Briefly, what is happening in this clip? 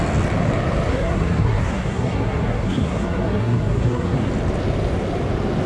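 Airbus A320 airliner's jet engines at takeoff thrust, a steady noise with a low hum heard at a distance.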